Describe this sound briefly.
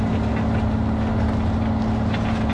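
John Deere 7810 tractor's six-cylinder diesel running steadily under load while moldboard plowing, heard in several cut-together clips with the drone shifting in pitch at each cut.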